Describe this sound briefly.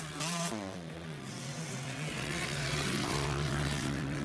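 Several motocross bike engines revving hard on a dirt track, their pitch rising and falling over and over as the riders open the throttle and shift, with the sounds of more than one bike overlapping.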